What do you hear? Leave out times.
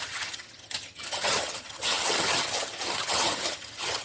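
Diamond painting kit packaging crinkling and rustling as it is handled and put away.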